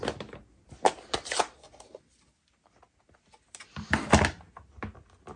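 Light taps and clicks of rubber-stamping: a clear stamp being inked on an ink pad and pressed onto card stock. A few sharp taps come a second or so in, then a louder knock with small clicks about four seconds in.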